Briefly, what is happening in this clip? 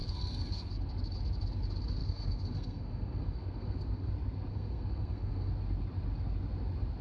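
Steady road and engine noise heard inside a vehicle's cabin at motorway speed, mostly a low tyre-and-engine rumble.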